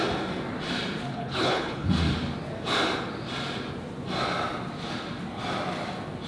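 A man's short, heavy breaths through the nose and mouth, about one a second, as he strains while flexing through bodybuilding poses. One breath about one and a half seconds in is louder and lower.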